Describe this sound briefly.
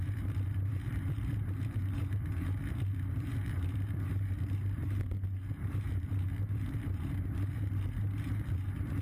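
Steady, loud low rumble of wind and road vibration picked up by a seat-mounted GoPro on a moving bicycle.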